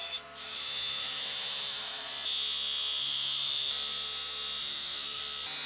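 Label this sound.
bench grinder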